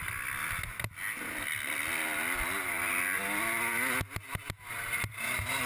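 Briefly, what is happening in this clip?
Suzuki RM125 two-stroke motocross engine revving hard and dropping off again and again as the rider accelerates, shifts and brakes around the track, with frequent sharp knocks. Heard from a helmet-mounted camera.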